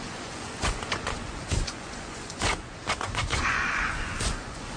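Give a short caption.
Footsteps through tall meadow grass, with stalks rustling and brushing close to the microphone in irregular clicks and scrapes.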